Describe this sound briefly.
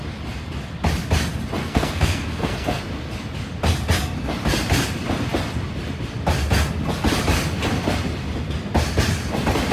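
Freight train wagons rolling past over rail joints: a fast, continuous clickety-clack of wheels striking the joints.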